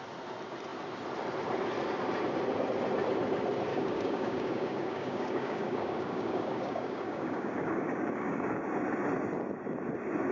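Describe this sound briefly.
Double-stack container freight train running past, a steady rumble of its cars on the rails.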